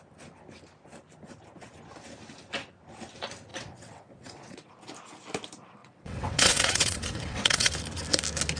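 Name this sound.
slime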